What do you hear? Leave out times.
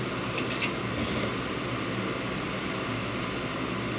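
A man drinking malt liquor straight from a 40-ounce bottle: quiet swallowing and liquid sounds.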